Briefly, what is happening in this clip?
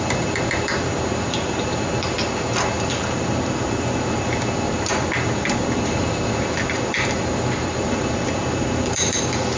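Small plastic Lego parts clicking and tapping as a Lego trash cart is handled and hooked onto the model garbage truck's cart tipper.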